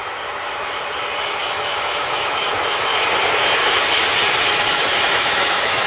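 Electric freight train approaching and passing: an SNCF Fret electric locomotive and its wagons of lorry semi-trailers rolling on the rails, the noise growing steadily louder until the locomotive goes by about three seconds in, then holding steady as the wagons roll past.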